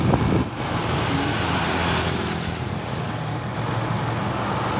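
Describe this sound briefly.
A moving vehicle's engine running at a steady pitch under road noise, with other traffic passing.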